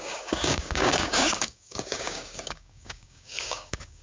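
A cardboard box being opened, its tape seals tearing, with rustling, scraping and a few sharp clicks. It is loudest in the first second and a half, then quieter handling follows.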